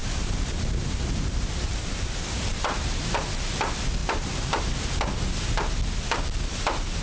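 Wind buffeting the microphone, with a run of about ten hammer blows, two a second, starting about two and a half seconds in.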